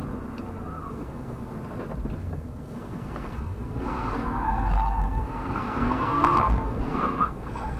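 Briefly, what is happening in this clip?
Rally car's engine heard from inside the cabin, driven hard with the revs climbing and dropping repeatedly.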